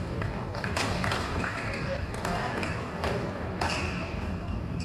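Court shoes squeaking on a badminton court floor, with a run of sharp knocks and taps, over a steady low hum and the echo of a large sports hall.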